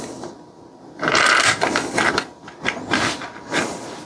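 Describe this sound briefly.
Handheld screwdriver turning the screws of a CPU cooler's mounting bracket on a PC motherboard: scattered small clicks and scrapes of metal hardware.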